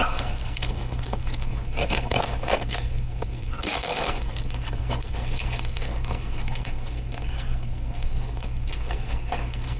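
A camera strap being pulled tight and fastened around a battery on a small hexacopter: handling rustles and scattered clicks, with one louder burst about three and a half seconds in.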